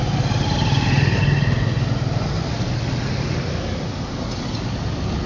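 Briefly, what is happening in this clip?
Road traffic passing: motor scooter and truck engines running.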